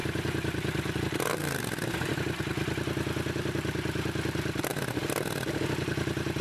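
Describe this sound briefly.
Yamaha MT-07 parallel-twin engine through an aftermarket Termignoni slip-on, revved up and down several times.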